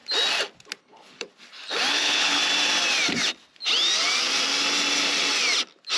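Maxstar cordless drill-driver driving a screw into an OSB board. The motor gives a short spin, then two long runs of about a second and a half to two seconds each, with a steady whine whose pitch shifts a little under load, and two quick bursts near the end.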